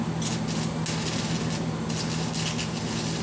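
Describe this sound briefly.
Stick (arc) welder crackling and sizzling as a copper-alloy electrode at about 50 amps builds up a worn, egg-shaped hole in a brass bearing.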